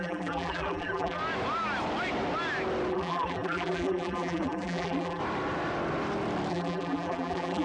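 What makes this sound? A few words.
race truck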